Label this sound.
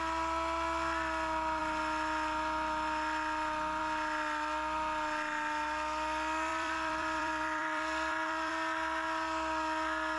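sander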